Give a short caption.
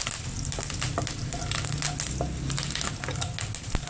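Whole spices (green chillies, dried red chillies and bay leaf) crackling and spluttering in hot ghee in a kadai, stirred with a wooden spatula. The crackles come thick and fast.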